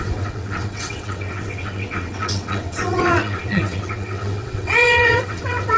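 A cat meowing: a short, falling call about two and a half seconds in, then a louder, longer meow near the end.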